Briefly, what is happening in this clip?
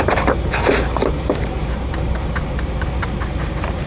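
Paint being mixed on a palette.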